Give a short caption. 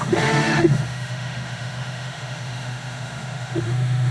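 Prusa Mini 3D printer's stepper motors running as it prints.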